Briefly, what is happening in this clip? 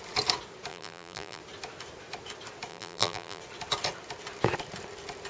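A 1910s Junghans wall-clock movement working out of its case: a fast, dense run of small metallic ticks from its brass gearing.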